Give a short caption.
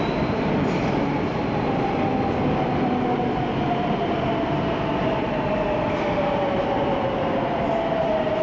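Madrid Metro train pulling into an underground station and braking to a stop: a loud rush of wheels and running gear, with a whine that falls steadily in pitch as it slows.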